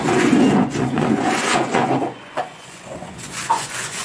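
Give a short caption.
Scrubbing a soapy bathroom floor by hand.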